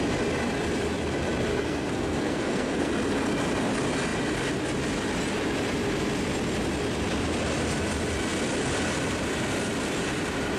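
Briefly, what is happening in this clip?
Norfolk Southern mixed freight train's cars rolling steadily through a grade crossing, wheels clattering over the rails. The crossing bells ring along with it.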